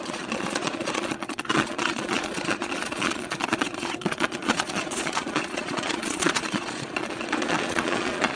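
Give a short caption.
Cassida C300 coin sorter running, its motor humming under a dense, continuous clatter of mixed coins being fed, counted and dropped into the sorting bins.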